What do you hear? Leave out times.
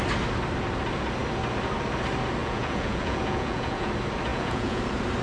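Steady loud machinery noise in a steel-plate warehouse, with a thin steady whine, as an overhead crane carrying a plate-lifting clamp travels along the bay.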